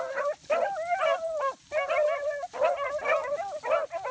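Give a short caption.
A pack of six dogs barking together in dense, overlapping calls.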